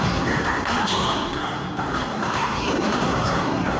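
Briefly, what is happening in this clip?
Table tennis multiball drill: celluloid-type plastic balls struck in quick succession, a rapid, irregular string of sharp clicks as the ball hits paddle and table.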